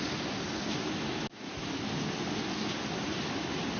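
Steady background hiss with no distinct events. It drops out briefly about one and a half seconds in, where the recording is cut.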